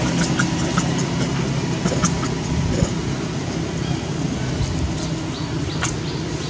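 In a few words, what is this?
ambience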